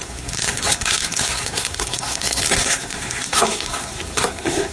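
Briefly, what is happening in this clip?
Thin plastic film of a deflated inflatable ball crinkling and crackling as it is unfolded by hand.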